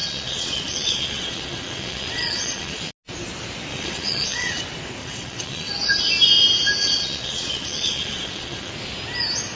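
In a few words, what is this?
animal calls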